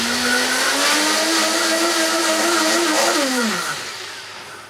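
Blendtec countertop blender running, puréeing cooked butternut squash until very smooth. The motor whine climbs in pitch over the first second, holds steady, then falls away about three and a half seconds in as the motor spins down and stops.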